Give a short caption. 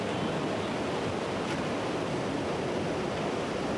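Tsunami floodwater pouring over a seawall.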